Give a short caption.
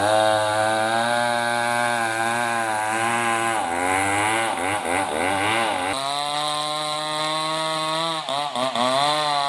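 Two-stroke chainsaw cutting through a large felled log, trimming it. The engine runs at high revs that waver up and down as the chain bites into the wood.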